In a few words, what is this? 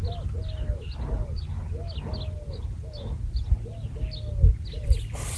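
bird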